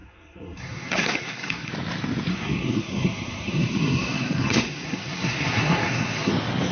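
Sony Fireworks 'Bumble Bee' 4.1-inch aerial shell: a sharp launch bang about a second in, then the shell bursting in the air with a second sharp bang about three and a half seconds later, over a steady rumbling background.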